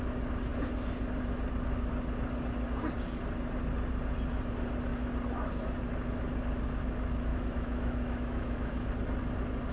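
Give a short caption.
Semi truck's diesel engine idling steadily with a constant hum.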